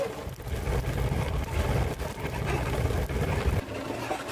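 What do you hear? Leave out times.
Hand-turned wooden rice-hulling mill grinding paddy rice: a loud, continuous rasping grind as the upper wooden drum is spun against the lower one.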